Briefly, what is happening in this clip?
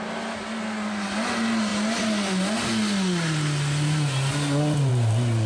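Rally cars (Renault Clio and Opel Astra hatchbacks) passing one after another on a tarmac special stage, their four-cylinder engines revving hard and dropping back through gear changes and braking for the bends.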